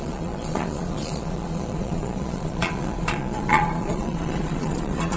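Engine running steadily with a constant low hum. About three seconds in come three sharp metal clanks, the last and loudest with a brief ring.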